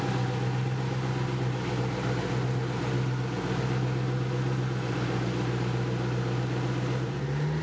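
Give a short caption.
Koenigsegg Agera R's twin-turbo V8 idling steadily.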